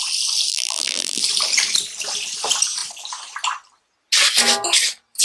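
Water running from a tap into a sink, steady at first and then tapering off until it stops about three and a half seconds in. A few short swishing bursts follow near the end.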